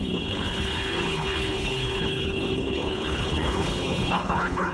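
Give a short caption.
Several motorcycle engines running as the bikes ride past, their pitch rising and falling as each one passes.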